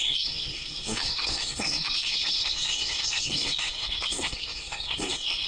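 Birdsong ambience: many quick high chirps and a fast trill, with about five brief sharp sounds spaced through it.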